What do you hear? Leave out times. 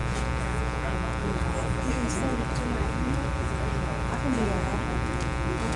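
Steady electrical buzz with many even overtones, running without a break under the faint, indistinct murmur of people talking in the room.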